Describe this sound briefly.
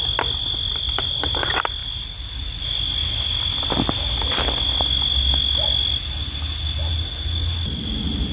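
A cricket's steady high-pitched trill at night, with scattered light clicks and taps and a low rumble of wind or handling on the microphone.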